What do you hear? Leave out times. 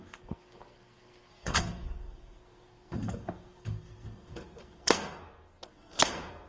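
Cordless framing nailer firing nails into lumber: about a dozen sharp bangs spaced irregularly.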